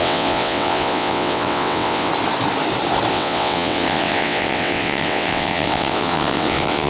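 Stream of running water, a steady even rush. A short whistled note, falling slightly in pitch, ends just after the start.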